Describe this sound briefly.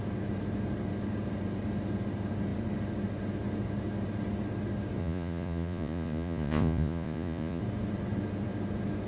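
Freight locomotive cab on the move.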